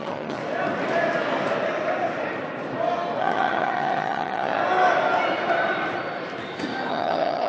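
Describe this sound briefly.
Dodgeball game in a gym: rubber dodgeballs smacking and bouncing off the hard floor at irregular intervals, over continuous indistinct shouting and chatter from players and spectators.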